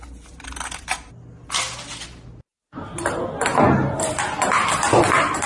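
A table knife scraping butter across crisp toast, louder once about one and a half seconds in. After a short break, a table tennis ball clicks in quick succession off paddle and table in a fast rally.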